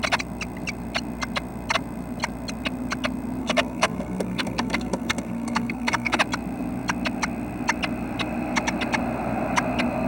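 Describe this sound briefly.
Irregular sharp taps and scratches of red-breasted nuthatch nestlings moving and clawing about inside the nest box. The birds are close to fledging.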